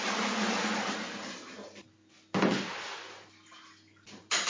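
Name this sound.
pouring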